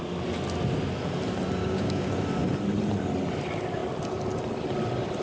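Steady low rumble of outdoor noise while walking beside a road: wind on the microphone mixed with traffic.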